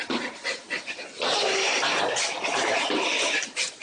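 A small dog panting, with a few light knocks as plastic toy bowling pins are set upright on the floor.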